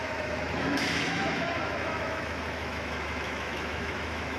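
Diesel engine of a hydraulic mobile crane running steadily with a low, even drone. About a second in comes a sudden harsh noise that fades away over the next second.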